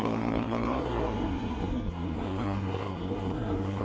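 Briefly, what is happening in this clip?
Suzuki DRZ400SM single-cylinder motorcycle engine running under way on a dirt road.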